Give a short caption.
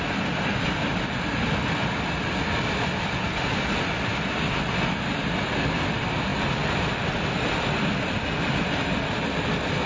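Passenger train coaches rolling past close by, with a steady, even rumble and rush of steel wheels on the rails.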